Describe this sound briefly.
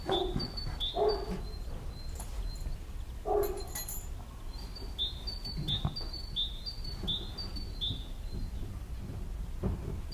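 Early spring birdsong outdoors: a songbird repeats a short, high two-note phrase over and over in several bouts. A few short, lower calls come at intervals in the background.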